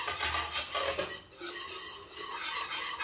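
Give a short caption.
Wire whisk stirring fast in a nonstick saucepan, its wires scraping and clicking against the pan as powdered cashews are whisked into a cornflour-thickened chocolate cream.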